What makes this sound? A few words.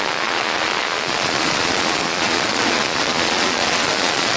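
river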